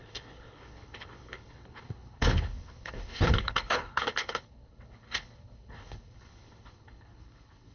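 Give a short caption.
A door being handled.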